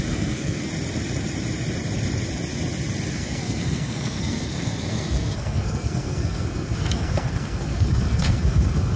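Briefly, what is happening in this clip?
Irrigation water running and splashing through a ditch, under a low rumble of wind on the microphone, with a few sharp knocks from a spade working in the wet soil.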